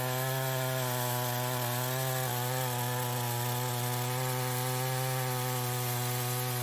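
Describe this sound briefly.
Chinese-made two-stroke chainsaw running under load, cutting into a large old mahogany trunk.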